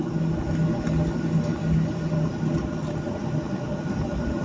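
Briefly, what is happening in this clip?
Cabin noise of a Boeing 737-700 taxiing: a steady jet-engine hum with several held tones over a low rumble from the wheels.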